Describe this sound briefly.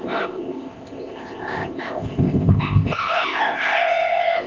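Farmyard poultry calling on and off, with many short, overlapping calls. The pen holds domestic geese and Muscovy ducks, and there are clucking and crowing-like calls among them.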